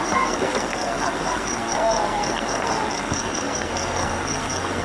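A cricket chirping steadily, about five high, even chirps a second, with faint voices now and then.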